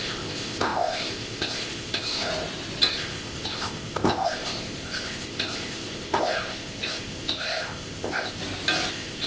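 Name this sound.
stirring food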